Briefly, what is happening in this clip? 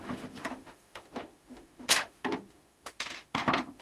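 Screwdriver and hands working the plastic rear cabinet of a CRT television as it is unscrewed and taken off: scattered clicks, scrapes and knocks of hard plastic.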